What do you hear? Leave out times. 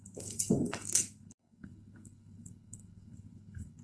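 A metal fork mashing and stirring soft margarine and butter on a ceramic plate.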